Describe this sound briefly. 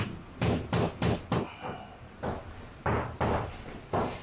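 Chalk tapping and scratching against a blackboard as letters are written.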